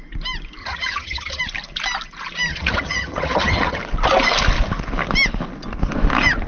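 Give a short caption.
A bird calling over and over.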